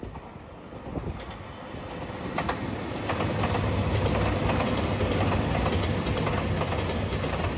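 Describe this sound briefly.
JR Shikoku 2700 series diesel limited express train passing.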